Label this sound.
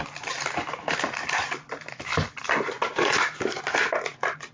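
card pack wrapper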